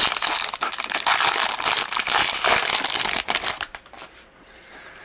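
Foil wrapper of a 2019 Bowman baseball card pack crinkling as it is opened by hand, a dense crackle that stops about three and a half seconds in.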